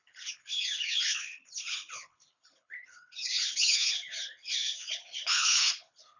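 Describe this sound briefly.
Caged Alexandrine parakeets squawking.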